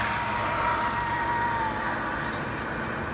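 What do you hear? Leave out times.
Car cabin noise while driving: steady road, tyre and engine noise heard from inside the car.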